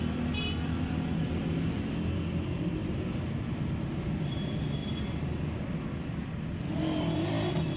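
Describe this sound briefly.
Motor vehicle engines running steadily.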